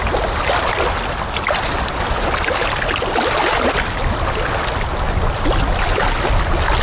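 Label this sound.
water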